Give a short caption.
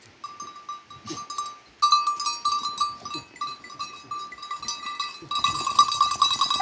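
Metal bells on a flock of sheep jingling and clinking as the animals move.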